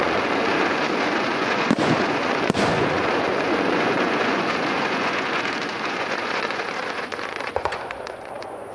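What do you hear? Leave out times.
Aerial fireworks shells bursting in rapid succession, a dense continuous wash of bangs.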